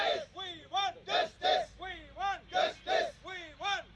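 A crowd of men shouting protest slogans together with fists raised, short loud calls repeating in a steady rhythm about twice a second.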